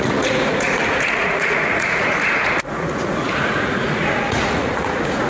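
Table tennis rally: a celluloid ball clicking sharply off rackets and the table, one hit about every second, over the murmur of spectators' voices.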